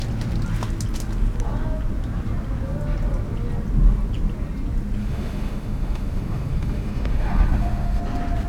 reading poem Pošast ali Metulj? (Mostru o pavea?) by Pier Paolo Pasolini
Ljubljana, Slovenia, 2 July 2015, 18:19